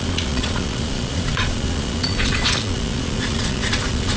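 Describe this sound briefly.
Light, scattered clicks and soft scrapes of crisp fried wontons being picked off paper towel and set down on a ceramic plate, over a steady low hum.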